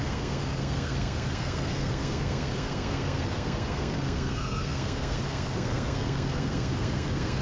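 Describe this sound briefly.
Kodiak single-engine turboprop aircraft in cruise flight: a steady, loud propeller and engine drone with a low hum, under heavy rushing airflow noise on the outside-mounted microphone.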